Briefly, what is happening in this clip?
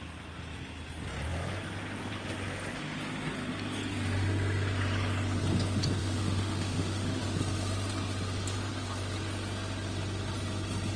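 Caterpillar 303C mini excavator's diesel engine running steadily. It eases off for a while.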